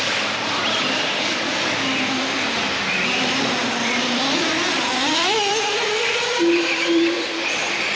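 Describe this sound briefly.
Electric off-road RC race cars running on a dirt track: motors whining over tyre and dirt noise.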